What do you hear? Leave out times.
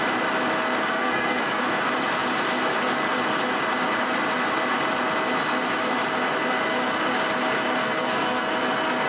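Cold-rolled ribbed steel bar production line machinery running: a steady mechanical hum and whine with a few fixed tones over an even rush of noise.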